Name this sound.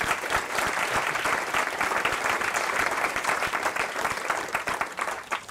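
applause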